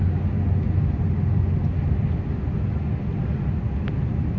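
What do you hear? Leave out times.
A car driving, heard from inside the cabin: a steady low rumble of engine and road.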